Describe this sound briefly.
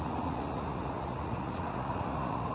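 Steady road traffic on a busy city street: the engines and tyres of passing vehicles make a continuous hum.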